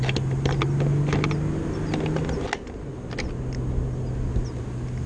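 Scattered small clicks and knocks of the e-bike battery being handled and fitted back into the frame, with one sharp click about two and a half seconds in, over a steady low hum.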